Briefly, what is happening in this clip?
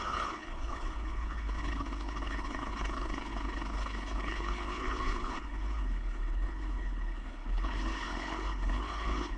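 A motor vehicle engine running and revving, its pitch rising and falling again and again, over a steady low rumble.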